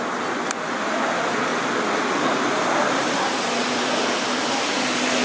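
Steady background noise of a large indoor hall, with a single sharp click about a second in and a faint steady hum coming in during the last two seconds.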